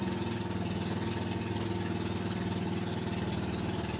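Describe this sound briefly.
Motorised outrigger boat's engine running steadily under way, a loud, even drone with no change in speed.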